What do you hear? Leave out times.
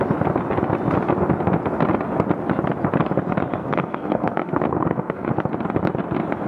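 A fireworks barrage fired from a skyscraper, going off in a dense, unbroken run of overlapping bangs and crackle.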